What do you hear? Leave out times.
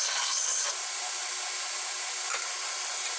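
Belt grinder grinding a steel knife blade.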